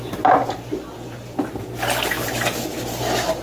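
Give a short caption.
Dishes being washed by hand at a kitchen sink.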